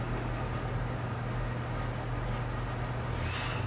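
Grooming shears snipping the hair on a dog's muzzle: quick, light, repeated snips over a steady low room hum, with a brief rustle of hair about three and a half seconds in.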